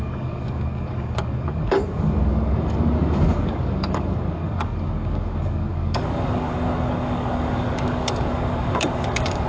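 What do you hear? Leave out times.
A new ribbed serpentine belt is worked by hand over the pulleys of a Cummins ISX15 diesel engine: scattered clicks and knocks of belt and hands on the pulleys.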